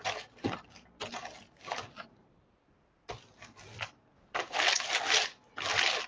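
A hand brayer rolling back and forth over a painted paper journal page. It starts as a quick run of short rolling strokes, and after a pause near the middle come three longer passes.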